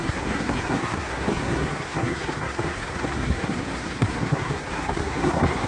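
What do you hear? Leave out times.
Storm surf on the Sea of Azov, a steady rush of breaking waves and churning water against a wrecked concrete embankment.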